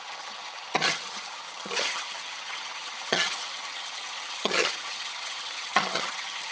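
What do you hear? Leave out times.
Meat frying in a wide, shallow steel tantuni pan, a steady sizzle under sharp metallic knocks and scrapes of utensils and hands against the pan.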